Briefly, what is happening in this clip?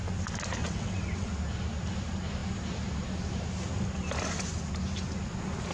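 Outdoor ambience.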